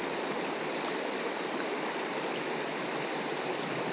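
Steady rushing of a fast creek running over a shallow rocky riffle.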